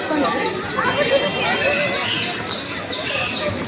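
Indistinct voices of people talking, too unclear to make out words.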